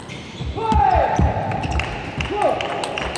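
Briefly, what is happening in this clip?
Table tennis rallies: the ball clicking sharply off the bats and the table, in short irregular runs. Between strokes, short pitched squeaks that rise and fall, the players' shoes skidding on the court floor.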